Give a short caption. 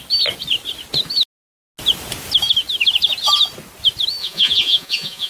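Week-old chicks peeping softly.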